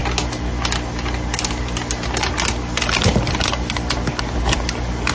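Thick plastic fish-shipping bag crinkling and crackling in scattered sharp clicks as it is lifted out of a plastic bucket, with water running off it back into the bucket.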